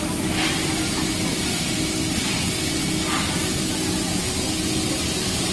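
Running UPS cabinet: a steady rush of cooling-fan air with a constant low hum underneath.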